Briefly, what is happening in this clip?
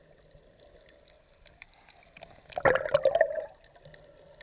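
Muffled underwater sound of shallow sea water heard through a submerged action camera.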